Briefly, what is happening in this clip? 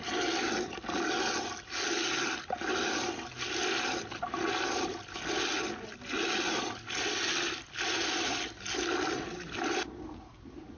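Yogurt sloshing in a clay pot as a wooden churning stick, spun back and forth by a hand-pulled rope, churns it into butter.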